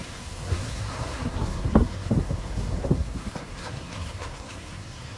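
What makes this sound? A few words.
wind noise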